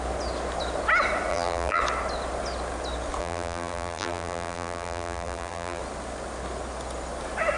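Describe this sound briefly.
Hunting dog barking on a hare hunt.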